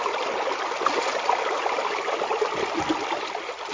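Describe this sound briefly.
Clothes being washed by hand: wet fabric squeezed and wrung, with water trickling and splashing into a plastic bucket.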